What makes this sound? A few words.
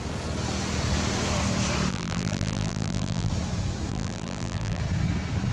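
ambient noise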